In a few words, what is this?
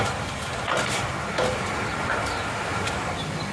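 ladder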